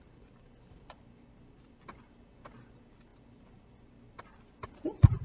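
Handling noise from a hardcover picture book being closed and turned: a few faint scattered clicks, then a short flurry of rustles and knocks ending in a dull thump about five seconds in.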